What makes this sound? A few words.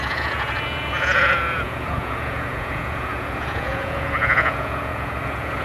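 sheep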